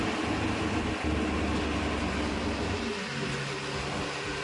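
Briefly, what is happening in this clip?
Mahindra tractor's diesel engine running under way, a steady low drone whose note changes a few times, with a rushing noise over it.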